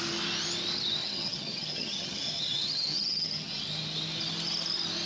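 Electric radio-controlled F1 race cars' motors whining, their high pitch rising and falling over and over as the cars accelerate and slow through the corners, with a steady low hum underneath.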